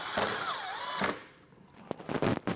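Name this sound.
impact driver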